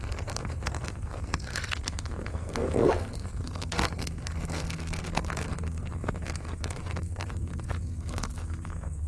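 Hands rummaging in a fabric backpack and handling a plastic soft-bait packet: rustling, crinkling and scattered clicks. Quieter for the last couple of seconds.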